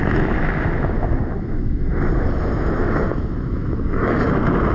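Wind buffeting the phone's microphone: a rumbling rush that swells and drops in gusts about a second long.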